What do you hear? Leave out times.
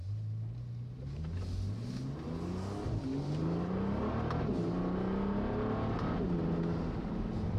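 Bentley Continental GT engine and exhaust accelerating hard, its pitch climbing again and again and dropping back at each gear change, with a few sharp cracks along the way.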